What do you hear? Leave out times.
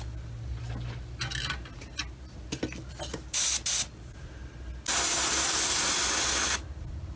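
Airbrush spraying primer with its air pressure set at 18 psi.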